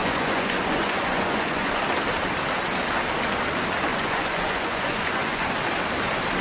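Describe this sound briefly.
Steady rain falling, an even hiss with a few sharper single drops now and then.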